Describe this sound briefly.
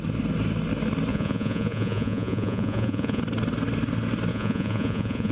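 Medical rescue helicopter running on the ground with its rotor turning: a steady, unchanging drone of rotor and turbine.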